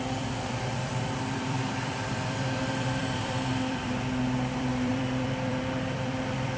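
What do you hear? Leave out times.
Small engine of a ride-on lawn machine running steadily at an even hum.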